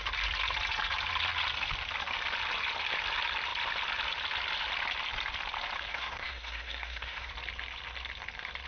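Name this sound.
frying food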